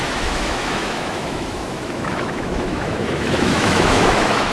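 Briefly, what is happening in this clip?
Small Mediterranean waves breaking and washing up over a sand-and-pebble shore.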